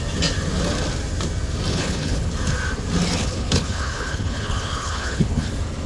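Steady low background rumble, with a few scattered clicks and knocks from handling, the sharpest about five seconds in.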